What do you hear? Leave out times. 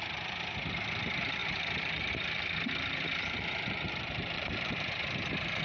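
Farm tractor's diesel engine running steadily.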